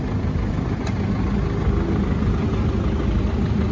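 Mazda Bongo's WL four-cylinder diesel engine idling steadily, with a single sharp click about a second in.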